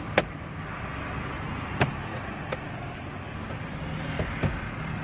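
Sharp plastic clicks as the head unit and dashboard fascia are pressed into the dash, four in all, the first two loudest. A steady low background rumble of vehicle and traffic noise runs under them.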